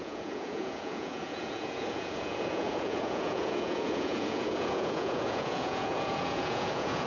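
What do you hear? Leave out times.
Road noise of a car driving on a narrow paved forest road, a steady low rumble of engine and tyres.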